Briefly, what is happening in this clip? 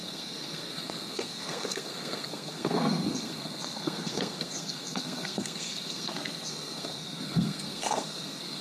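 A steady, high-pitched insect chorus, with short bird chirps scattered over it and now and then a brief knock or rustle.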